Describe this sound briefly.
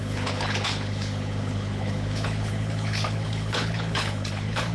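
Mini excavator's diesel engine running steadily.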